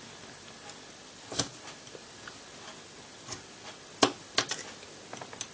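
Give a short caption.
Hobby knife blade cutting and scraping at the plastic of a LEGO pneumatic switch body.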